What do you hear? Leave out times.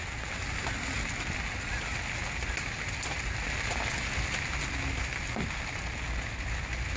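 Light rain falling in a steady soft hiss.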